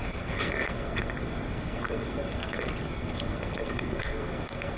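Capuchin monkey handling and mouthing the camera up close: a few faint, sharp clicks and taps scattered over a quiet background.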